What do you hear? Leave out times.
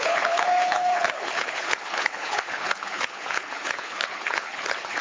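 A theatre audience applauding steadily through curtain-call bows.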